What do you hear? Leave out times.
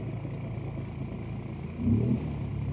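A motor running steadily with a low hum.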